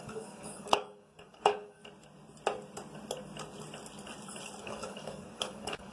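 Wooden spatula stirring instant noodles in water in an aluminium pot, knocking against the pot's side in sharp irregular clicks about a second apart, over a steady low hum.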